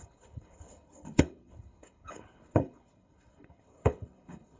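Three sharp clanks about a second and a half apart, the first the loudest: the doors of a barbecue grill's oven being shut.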